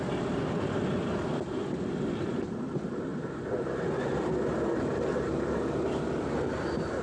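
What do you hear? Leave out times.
Motorodillo, a small motorised rail trolley, running along the track: a steady engine hum with the rattle of steel wheels on the rails, broken by frequent short sharp clicks and knocks.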